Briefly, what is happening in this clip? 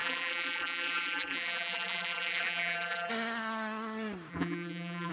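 Rally car engine revving hard as the car slides through a snowy bend and passes close by.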